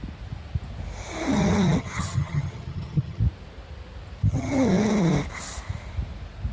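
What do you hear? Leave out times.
Pug snoring in its sleep.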